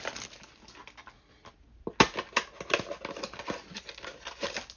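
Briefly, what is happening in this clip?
Foil wrapper of a Panini Select trading card pack crinkling and tearing as it is opened by hand, in irregular sharp crackles.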